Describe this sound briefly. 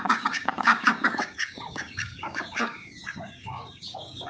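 Domestic ducks quacking, many loud quacks in quick runs.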